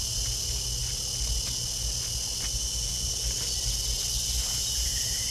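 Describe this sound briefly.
Steady chorus of crickets and other insects.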